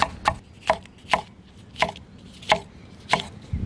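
Chef's knife slicing a red bell pepper on a wooden cutting board: about eight sharp knocks of the blade on the board, quick at first, then spaced further apart.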